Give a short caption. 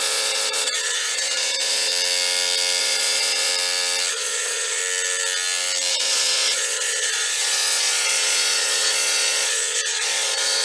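Electric scroll saw running steadily, its blade going up and down through a wooden board as it is fed by hand.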